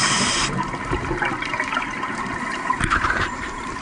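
Scuba regulator breathing underwater: a short hiss at the start, then bubbling and gurgling of exhaled air, with a brief louder burst of bubbles about three seconds in.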